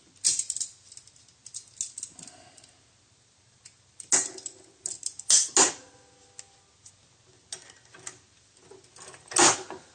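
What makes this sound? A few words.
pliers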